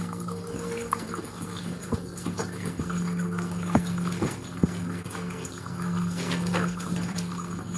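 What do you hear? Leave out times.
Cloth sheets being gathered and handled on the floor, rustling, with scattered small knocks, over a steady low electrical hum.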